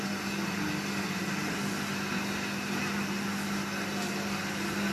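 Steady machine hum with a low drone, unchanging throughout, like a running appliance motor.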